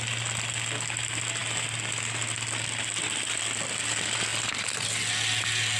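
Small battery-powered DC gear motor of a homemade cardboard toy car running with a steady hum and hiss as it drives. A couple of sharp knocks about four and a half seconds in.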